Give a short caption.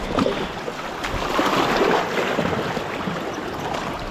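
Small waves sloshing over shoreline rocks, with splashing as hands rinse in the shallow seawater.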